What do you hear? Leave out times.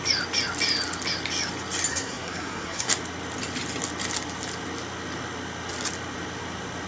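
Small plastic packets of enamel pins being opened and handled by hand.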